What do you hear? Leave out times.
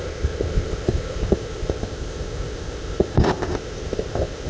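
Wind rumbling low on a handheld microphone.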